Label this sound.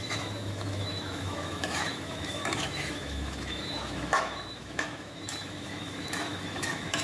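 spoon stirring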